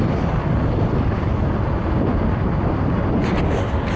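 Steady wind noise on the microphone of a Kawasaki Fury 125 underbone motorcycle being ridden along a road, with the engine and tyre noise beneath it. A few short sharp clicks come near the end.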